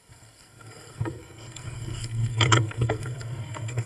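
A vehicle pulling away from a stop: after a near-silent start, a low rumble with scattered rattles and knocks grows louder from about a second in.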